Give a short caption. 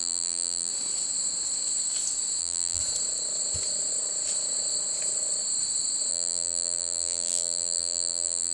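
Insects trilling in a continuous high-pitched drone.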